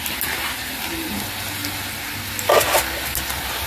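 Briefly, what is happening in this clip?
A metal spoon clinking and scraping in a mortar of seasonings, with a few sharp knocks.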